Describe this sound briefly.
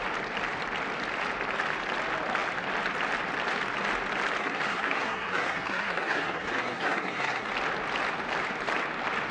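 Large audience applauding steadily: dense, even clapping that neither builds nor dies away.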